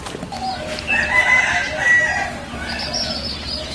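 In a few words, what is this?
rooster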